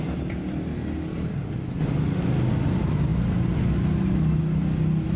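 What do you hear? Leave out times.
Heavy diesel engines running steadily: first a CAT 320D2 excavator.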